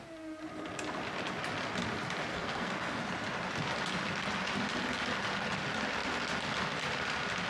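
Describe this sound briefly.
H0-scale model passenger coaches rolling along the layout's track.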